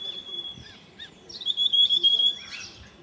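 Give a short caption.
Several wild birds chirping and calling.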